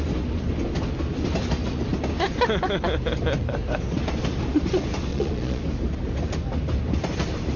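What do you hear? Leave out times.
Subway train running, heard from inside the car: a steady low rumble with the clatter of the wheels on the track.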